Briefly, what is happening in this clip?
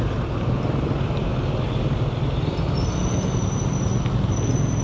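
Road traffic heard while riding a bicycle on a city street: a steady low wind rumble on the microphone, with vehicles passing now and then.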